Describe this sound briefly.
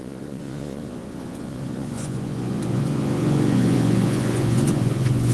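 A motor-vehicle engine runs steadily, growing louder.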